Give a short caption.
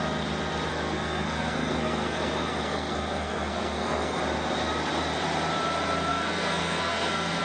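Diesel multiple-unit passenger train running past and away along the platform.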